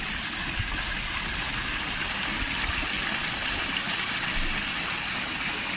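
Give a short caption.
Water pouring and splashing down the tiers of a garden fountain, a steady rush of falling water. There are a few low thumps.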